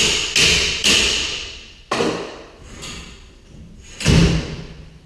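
Metal clanks on a garage door's torsion spring hardware, each with a short ringing tail: a quick run of strikes about half a second apart, then a few more spaced out, the loudest and heaviest about four seconds in with a deep thud under it.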